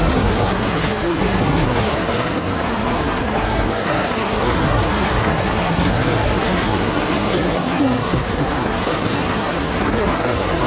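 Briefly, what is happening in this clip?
Loud, steady rush of a class IV whitewater creek rapid heard from the cockpit of a kayak at water level, with an uneven low rumble underneath.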